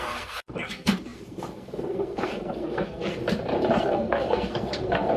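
Hand-cranked honey extractor being turned: its gear drive and frame basket running with a steady churning noise dotted with many small clicks, building up over the first few seconds.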